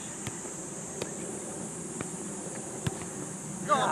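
Steady high-pitched drone of a cicada chorus, with a few faint knocks of a football being kicked on grass. A voice starts right at the end.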